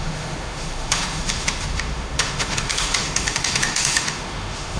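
Lift push buttons being clicked over and over in a fast, irregular run lasting about three seconds, over a low steady hum.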